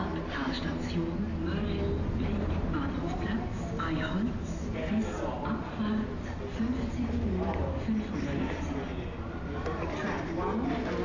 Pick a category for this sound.
Soundscapes > Urban